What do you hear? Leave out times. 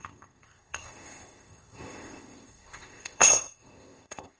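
Metal clinks and scrapes of a screwdriver prying the worn brake pads out of a scooter's front disc brake caliper.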